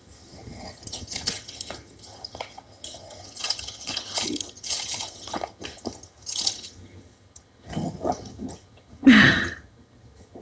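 A dog rummaging in a cardboard box of plastic-wrapped treat packs, with irregular crinkling and rustling of the packaging as it noses and tugs at the contents. A short, loud voice-like sound comes about nine seconds in.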